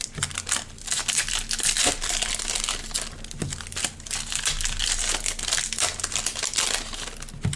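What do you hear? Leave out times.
Cellophane wrappers of Prizm basketball cello packs being handled and torn open by hand: dense, irregular crinkling and crackling with sharper tearing snaps scattered through.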